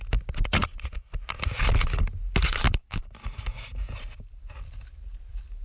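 Footsteps and scrambling on rocks, loose stones and dry burnt brush: crunching, scraping and knocking, loudest about one and a half and two and a half seconds in, over a low rumble on the camera microphone.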